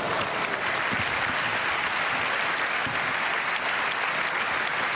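Arena crowd applauding steadily at the end of a tennis point, after one sharp knock at the very start.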